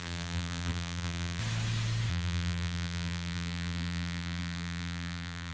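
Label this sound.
car engine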